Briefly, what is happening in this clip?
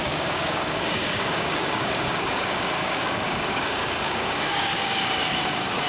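Go-kart engines running on a track, the engine note rising and falling as the karts accelerate and slow.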